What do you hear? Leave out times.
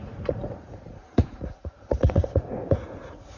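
Sharp plastic clicks and knocks from the detergent dispenser on a Bosch/Siemens dishwasher door being handled.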